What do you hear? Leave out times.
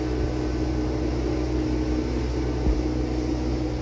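Bayliner Discovery 288 motorboat running at speed: a steady engine drone with an even rush of wind and water over it.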